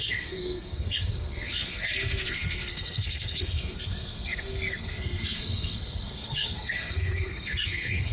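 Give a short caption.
Small woodland birds chirping and calling in quick, scattered notes.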